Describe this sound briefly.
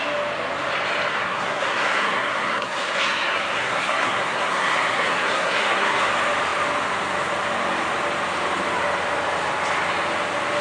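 Ice hockey play in an indoor arena: skates scraping the ice and sticks and puck clacking in short bursts over a steady hum.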